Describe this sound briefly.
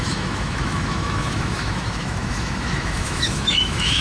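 Small birds chirping outdoors.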